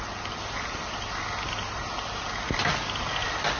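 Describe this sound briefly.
A faint steady low hum.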